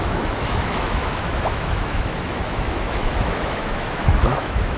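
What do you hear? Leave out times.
Steady wash of small sea waves in shallow surf.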